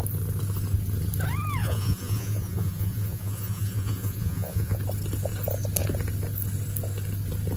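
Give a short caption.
A nursing mother cat purring steadily in a low continuous hum.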